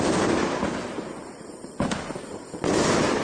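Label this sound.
firework cake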